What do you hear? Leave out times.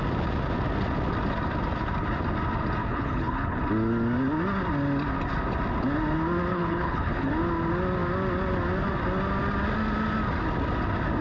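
Class 10 off-road race car's engine heard from inside the cockpit, running hard, its pitch rising and falling as the driver works the throttle and gears.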